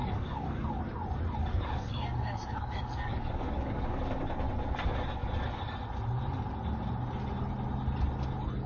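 Police car siren in a rapid yelp, about three rising-and-falling sweeps a second. It switches to a fast, steady warble about three seconds in and returns to the yelp near the end. It is heard from inside the moving patrol car, over engine and road noise.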